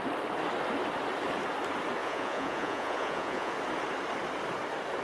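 Shallow river current flowing over a mud and rock bed: a steady, even rushing of water.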